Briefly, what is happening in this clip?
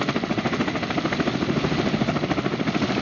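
Kamov Ka-32 coaxial-rotor helicopter running on the ground: turboshaft engines and its two contra-rotating rotors turning steadily, a continuous engine drone with a fast even pulsing through it.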